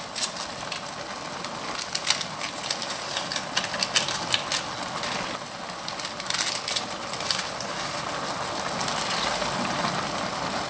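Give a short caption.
Chapagetti noodles sizzling in a pan of hot sauce while they are stirred and tossed with wooden chopsticks. Frequent sharp clicks and scrapes of the chopsticks against the pan sound over the steady sizzle.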